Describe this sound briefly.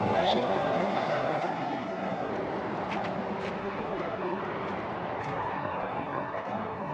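Highway traffic going by close at hand: a steady rush of tyres and engines.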